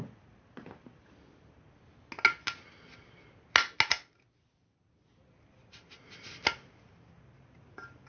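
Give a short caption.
Thin steel wall of a tin can being pierced with a pointed tool and nibbled open with pliers: irregular sharp metallic clicks and snaps.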